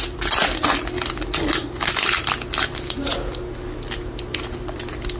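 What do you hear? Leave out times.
Clear plastic bag crinkling and crackling as a toploaded trading card is handled and slid out of it.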